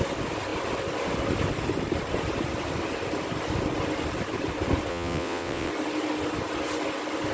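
A chalkboard duster wiping a blackboard: a steady scrubbing, rushing noise with an uneven low rumble, and a faint steady hum underneath.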